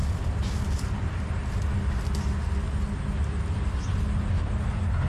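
Steady low rumble of wind buffeting the microphone, with a few faint rustles of grass and clothing.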